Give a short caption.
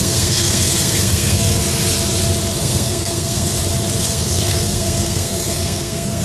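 Chicken, shrimp and vegetables sizzling on a teppanyaki flat-top griddle.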